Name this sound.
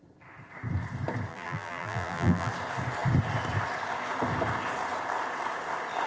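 applause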